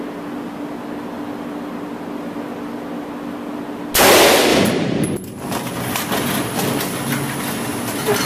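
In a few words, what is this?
gunshot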